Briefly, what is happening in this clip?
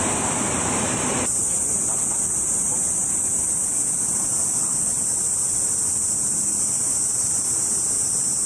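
Steady high-pitched chorus of cicadas droning without a break.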